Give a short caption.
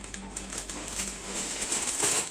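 Plastic snack packets crinkling and rustling as they are handled, with irregular crackles.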